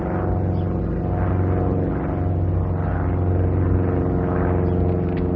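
Steady drone of a small propeller plane's engine, low and even, with a slow swelling in its upper register; a run of sharp clicks comes in near the end.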